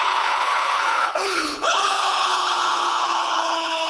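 A man's long, drawn-out scream from an English anime dub, taken in two breaths, the second sliding slowly lower in pitch: a villain's hammy dying scream.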